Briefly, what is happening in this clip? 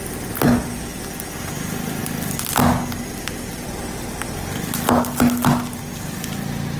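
Hard lollipop candies cracking one by one under a slowly rolling car tyre: six sharp snaps, the last four in quick succession, over a low steady engine hum.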